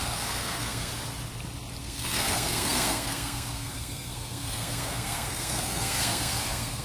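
Small sea waves breaking and washing up a sandy beach, the wash swelling twice, over a steady low hum.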